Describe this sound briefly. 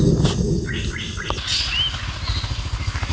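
A small motor running with a low, fast, even pulsing rumble, with a few short bird chirps over it.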